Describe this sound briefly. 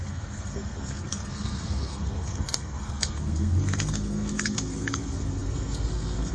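Two cats crunching dry kibble: irregular crisp crunches and clicks, over a low background rumble.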